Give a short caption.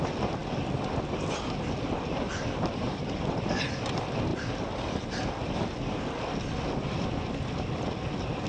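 Wind rushing over the microphone of a camera on a road bike moving at about 40 km/h: a steady, loud rush, with a few faint clicks scattered through it.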